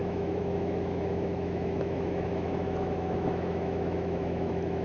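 2019 Honda Gold Wing's flat-six engine running steadily at cruising speed, an even hum that holds its pitch, over road and wind noise.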